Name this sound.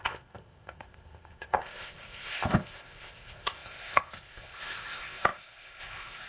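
knife chopping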